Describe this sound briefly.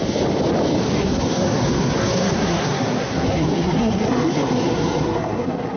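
Sea surf breaking and washing up over a sandy shore: a loud, steady rush of churning water.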